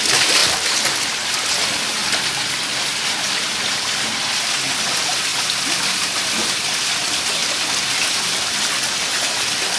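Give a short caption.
Steady rush of running water, with splashing from two Eurasian otters wrestling in a shallow pool.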